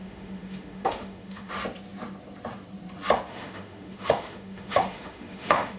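Kitchen knife chopping peeled raw potatoes into cubes on a wooden cutting board: about seven sharp knocks, roughly one a second, starting about a second in.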